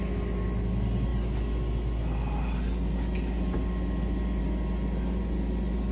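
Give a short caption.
Tow truck engine running steadily with a low drone while it pulls the car back over the concrete barrier.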